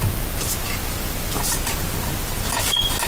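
A few faint, irregular clicks and light taps, with a brief faint squeak about two and a half seconds in.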